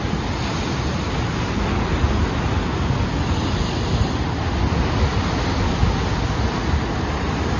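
Heavy ocean surf breaking and churning over a rocky shoreline: a continuous rush of white water with a deep, uneven rumble underneath.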